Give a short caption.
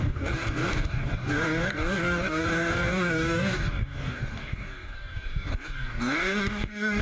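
Off-road motorcycle engine recorded on board, revving hard under acceleration: the pitch climbs again and again as the rider works through the gears and holds steady on faster stretches. Frequent sharp knocks and clatter come through as the bike goes over rough ground.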